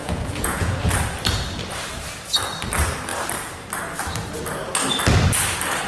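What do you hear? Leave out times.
Table tennis rally.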